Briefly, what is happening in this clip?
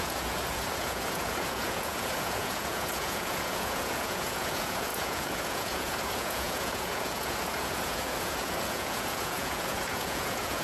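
Steady rain falling on wet ground and puddles: an even, continuous hiss with faint ticks of single drops scattered through it.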